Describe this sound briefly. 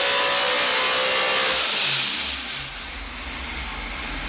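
Carbureted SB2 small-block V8 race engine on a dyno, running hard at high revs with its pitch climbing slowly through a dyno pull.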